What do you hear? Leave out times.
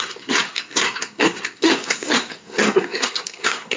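Close-miked eating sounds: a person chewing and crunching spicy cubed radish kimchi (kkakdugi) with pork bone soup, with rapid, irregular wet mouth clicks throughout.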